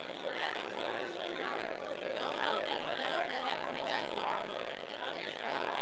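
Audience chatter: many people talking at once, a steady murmur of overlapping voices with no single voice clear.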